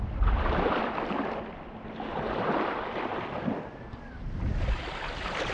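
Small sea waves washing up over a stone slipway and shingle, close by, swelling and falling back about three times. Wind rumbles on the microphone.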